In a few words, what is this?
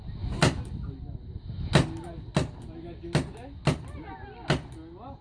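paintball gun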